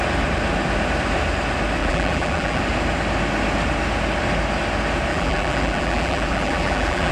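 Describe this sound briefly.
Diesel train's engines running steadily, a loud, even sound with several constant tones over a low rumble and no rise or fall in pitch.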